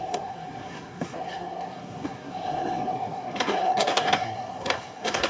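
Ignition key cycled on and off on a 2004 Chevy Tahoe to prime the fuel system: a steady whine runs under scattered clicks, with clusters of clicks near the end. A low hum, the fuel pump energizing for about two seconds on key-on, stops at the start and returns a little after four seconds in.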